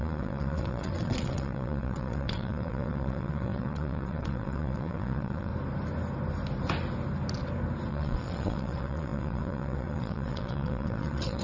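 A small knife blade cutting and scraping into a bar of soap: scattered crisp scrapes and cracks, a cluster of them near the end, over a steady low rumble.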